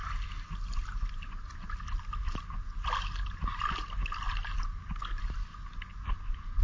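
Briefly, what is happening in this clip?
Shallow seawater splashing and sloshing in irregular bursts as a person wades through it and handles a fishing net, over a constant low rumble on the microphone.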